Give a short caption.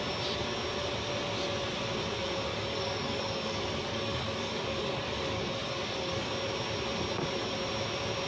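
Steady rush of airflow over the canopy of a Duo Discus glider in unpowered flight, with a faint thin steady tone running underneath.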